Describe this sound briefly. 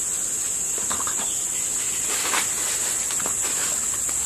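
Steady, high-pitched drone of forest insects, with a few faint scuffs and taps of hands and feet on rock.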